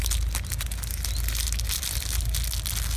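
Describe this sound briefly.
Clear plastic bag crinkling and plastic raffia string rustling as they are handled and wound tight around a tree branch, in dense irregular crackles over a steady low rumble.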